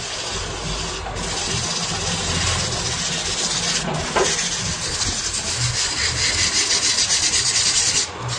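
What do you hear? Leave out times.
Sandpaper held by hand against a wooden clock disc spinning on a lathe: a steady rasping rub over the lathe's running. It is broken by a few brief gaps.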